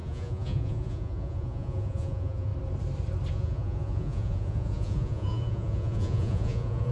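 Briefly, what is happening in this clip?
Volvo B9TL double-decker bus's 9.4-litre Volvo D9B diesel engine running under way, a steady low rumble with an engine note that rises and falls gently.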